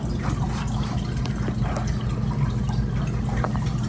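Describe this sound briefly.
Running aquarium water: a steady low hum under scattered small drips and plinks of water.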